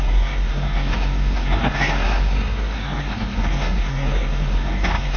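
CAT 424B backhoe loader's diesel engine running steadily as the backhoe digs, with several short knocks and scrapes from the bucket and boom working through soil and roots.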